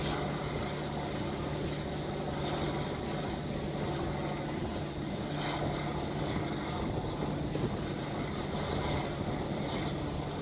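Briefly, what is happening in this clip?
Class 52 'Western' diesel-hydraulic locomotive D1015 and its twin Maybach V12 diesels running steadily under way, a constant engine drone heard through an open train window. Wind rush and occasional wheel-on-rail clicks are mixed in.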